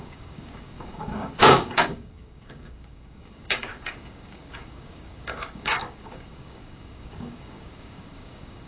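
Hammer blows on a steel letter stamp held in a hand stamp machine, marking characters into a metal tag: sharp metallic strikes in pairs, the loudest a double blow about 1.5 s in, another pair about 6 s in, with lighter knocks between as the tag is slid to the next position.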